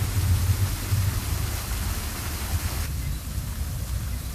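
Steady rushing of a waterfall: an even hiss with a low rumble underneath, the hiss dropping a little about three seconds in.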